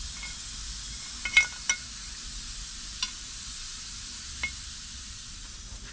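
New exhaust valves being slid into the valve guides of a Detroit Diesel 2-53 cylinder head: a handful of light metallic clinks, each with a brief ring, spaced a second or so apart over a faint hiss.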